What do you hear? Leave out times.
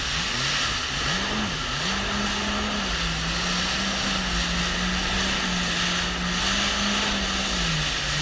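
Jet ski engine running at speed, its pitch wavering and now and then dipping sharply and recovering as the craft rides over the water. Rushing water and wind noise go with it.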